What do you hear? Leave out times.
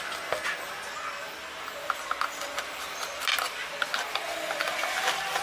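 Metal clinks and knocks from a screwdriver working the Phillips cover screws out of a Maruti 800 mechanical fuel pump and being set down on the bench.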